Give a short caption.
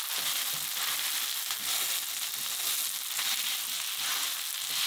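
Soft-tofu and zucchini pancake batter frying in oil in a pan.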